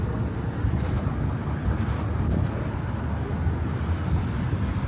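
Outdoor street ambience: a steady low rumble with no clear tone or rhythm.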